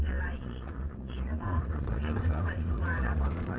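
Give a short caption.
Scanner radio chatter: dispatch voices over a small radio speaker.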